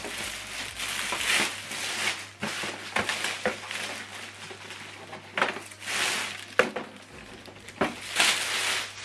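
Clear plastic wrapping bag crinkling and rustling in repeated bursts as it is tugged and pulled off an inkjet printer, with a few short knocks from handling the printer.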